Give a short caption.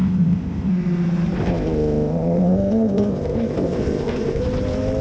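BMW S1000RR inline-four engine at speed on track: the engine note falls slightly as the bike slows.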